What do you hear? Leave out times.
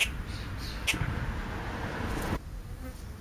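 A crow right at the microphone.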